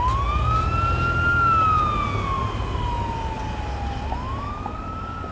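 A siren wailing over a low rumble: its pitch rises, sinks slowly, and rises again about four seconds in.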